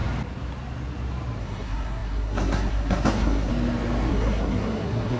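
Low steady hum from an LG system air conditioner's outdoor unit. A few sharp clicks come about two and a half seconds in, and a steady higher hum tone joins just after.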